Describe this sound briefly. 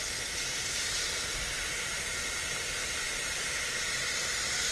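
Pressurized gas hissing as it pushes flush solvent through an ice machine's refrigerant tubing and out into a rag held over the outlet.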